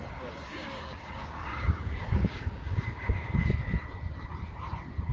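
Radio-controlled model HondaJet jet flying past at a distance, a steady high whine over a hiss. Irregular low thumps of wind on the microphone come through, the strongest about three seconds in.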